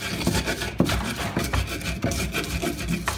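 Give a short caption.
A wooden pestle (ulekan) grinding and crushing fresh red chilies and salt in an earthenware cobek: quick rubbing, scraping strokes against the clay with many sharp knocks.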